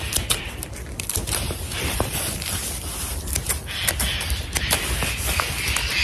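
Scissors snipping the stems of yellowfoot mushrooms: several short, sharp clicks spread out, the loudest a little under one and a half seconds in.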